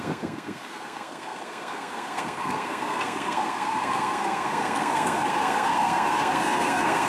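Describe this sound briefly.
Bombardier R62A subway train approaching on the elevated tracks.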